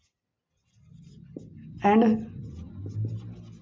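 Marker pen writing on a whiteboard: faint scratching strokes under a low background hum, starting about a second in after a moment of silence.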